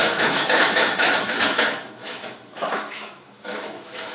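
Small metal mailbox door and its lock rattling under a hand: a quick run of sharp metallic clicks and knocks for about two seconds, then a few scattered knocks.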